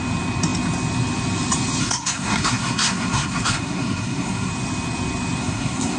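Metal spatula scraping and clinking against a stainless steel pan as dried anchovies and cherry tomatoes are stirred, with a cluster of sharp clinks about one and a half to three and a half seconds in and one more near the end, over a steady low hum.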